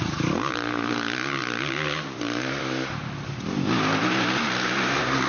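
Enduro motorcycle engine idling, its pitch wavering and rising a little with small throttle changes, dipping briefly about halfway through before running on.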